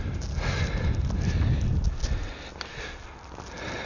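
Footsteps on loose rock, with a few faint scattered clicks, and a low rumble on the phone's microphone that eases about halfway through.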